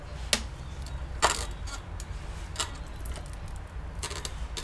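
A few sharp, light clicks and clinks of small tools being handled on a workbench, the loudest about one and a half seconds in, over a steady low hum.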